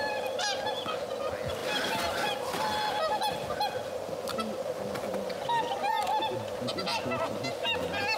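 A flock of whooper swans honking: many short calls overlapping, one after another.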